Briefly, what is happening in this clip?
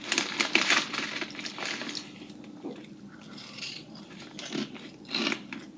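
Crinkling of a plastic potato-skins snack-chip bag as a hand reaches in, mixed with crunching as the chips are bitten and chewed, in irregular crackles and clicks throughout.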